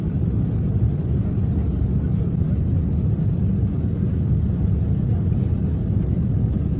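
Steady low drone of a jet airliner cabin in flight, the engine and airflow noise as heard from a passenger seat.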